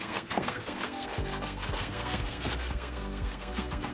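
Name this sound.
scrubbing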